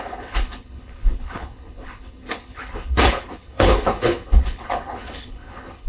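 Plastic water bottle thudding and bouncing on the floor several times during bottle-flip attempts, mixed with footsteps and scuffs; the loudest knocks come about two and a half and three and a half seconds in.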